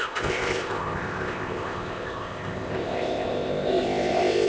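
BMW F800GS motorcycle's parallel-twin engine pulling away, running steadily at first and then accelerating with a rising pitch from about three seconds in.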